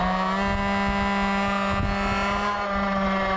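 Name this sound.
motorcycle engine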